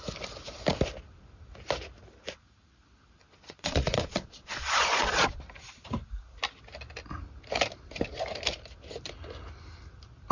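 A VHS cassette being slid out of its cardboard sleeve and handled: papery scraping and rustling, with a sharp click near 2 seconds in and a longer scrape about 4 seconds in.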